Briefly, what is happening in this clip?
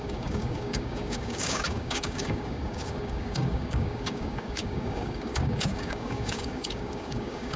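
Irregular light clicks and clinks of small hard objects being handled, over a faint steady hum.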